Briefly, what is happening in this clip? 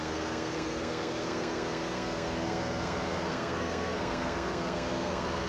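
Verner JCV-360 fuel-injected two-cylinder four-stroke paramotor engine and propeller running loud and steady at mid throttle, about 4650 rpm.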